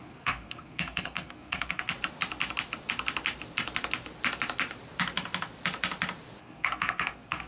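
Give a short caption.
Fast typing on a Rosewill RK-9000V2 mechanical keyboard with linear Cherry MX Black switches.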